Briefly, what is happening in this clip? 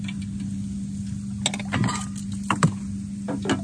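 Light clicks and rustles of a plate of food on paper and a knife being handled and set down in a small boat.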